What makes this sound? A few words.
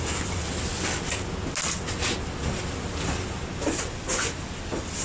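clicks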